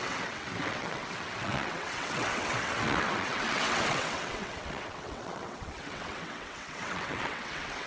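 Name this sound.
ocean waves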